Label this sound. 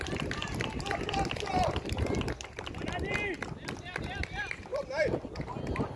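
crowd voices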